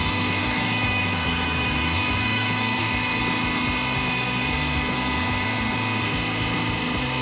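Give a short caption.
Hydraulic press's pump and motor running with a steady hum as the ram descends.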